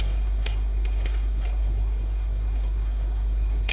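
Computer keyboard keystrokes: a few soft key clicks as characters are typed, then one sharper click near the end, over a steady low hum.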